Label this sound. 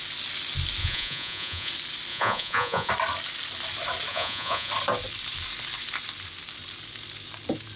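frying pan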